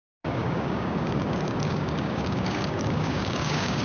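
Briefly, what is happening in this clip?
Steady outdoor background noise, a low hum under a hiss, with scattered faint clicks.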